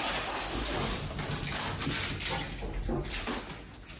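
Protective plastic film being peeled off a flat TV screen: rustling and crinkling of the film, with a few sharp crackles.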